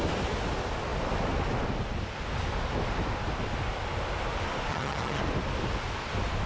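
Sea surf washing onto a sandy beach, with wind buffeting the microphone in a steady low rumble.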